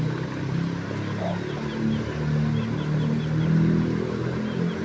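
An engine running steadily in the background, its pitch shifting slightly, with a faint run of short high chirps in the middle.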